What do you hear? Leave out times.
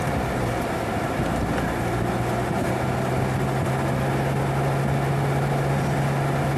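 Jeep's engine and tyre noise heard from inside the cab while driving on a snow-packed road: a steady hum over a wash of road noise.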